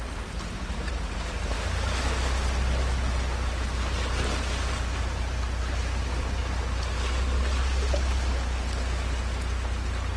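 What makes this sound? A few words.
waves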